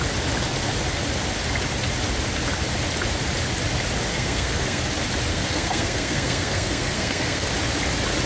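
Steady rain falling: an even hiss with scattered small ticks of individual drops.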